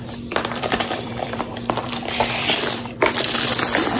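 Rustling and crinkling of packaging as a rolled diamond-painting canvas is slid out of its tall cardboard box, with a couple of light knocks and a bump near the end.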